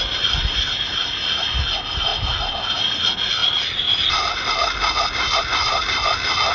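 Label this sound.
hatchet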